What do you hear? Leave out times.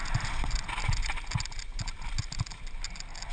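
Wind rushing over the GoPro's microphone and tyres rumbling on a dirt trail as a Niner One9 singlespeed mountain bike rides fast downhill, the rush rising and falling, with occasional sharp knocks and rattles from the bike over bumps.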